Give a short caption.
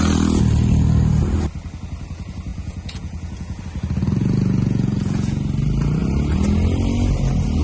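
Car driving, heard from inside the cabin.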